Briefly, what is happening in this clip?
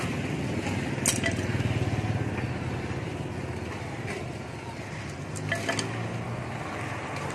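Copper magnet-wire coil leads on a rewound three-phase motor stator being handled and sorted by hand, with a few sharp light clicks of the wire and tools, over a steady low background rumble.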